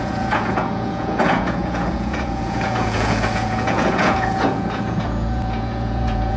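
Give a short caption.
Hitachi EX120 long-arm excavator's diesel engine running steadily, with a whining tone that rises and drops out as the boom and bucket move. Irregular cracks, snaps and knocks come throughout as the bucket breaks and drags down banana plants.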